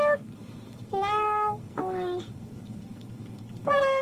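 Three faint, short, pitched vocal sounds: one brief near the start, one longer just over a second in, and one around two seconds in, with quiet between them.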